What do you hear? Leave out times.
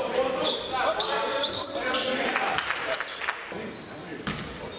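A basketball bouncing as it is dribbled on a gym's hardwood court, with short high-pitched sneaker squeaks on the floor scattered throughout.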